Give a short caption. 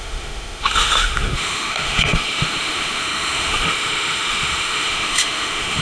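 Water rushing steadily over a concrete spillway.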